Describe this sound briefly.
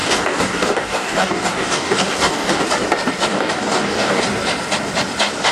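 Steam train of a BR Standard 4 2-6-4T tank locomotive and its coaches pulling away past, with steam hiss and the wheels clattering over the rail joints.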